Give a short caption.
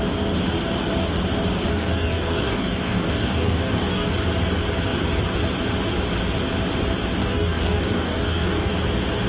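Steady running noise inside the cable-hauled BART Oakland Airport connector car as it travels along its elevated guideway. It is a constant low rumble with two steady hums.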